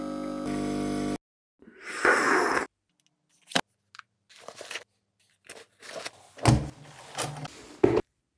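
A string of short household handling sounds: a steady buzz like an espresso machine's pump for about a second and a half, a brief hiss, faint clicks and rustles as gear goes into a shoulder bag, then a key rattling in a door lock with two sharp metallic clunks near the end, the loudest sounds here.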